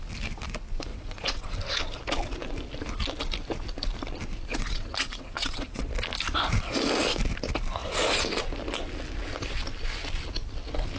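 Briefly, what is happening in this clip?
A person biting and chewing spicy skewered food coated in chili flakes and sesame, with crunching bites and wet mouth clicks throughout.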